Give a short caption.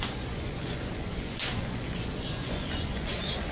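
Air rifle sounds.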